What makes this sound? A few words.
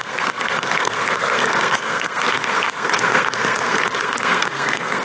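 applause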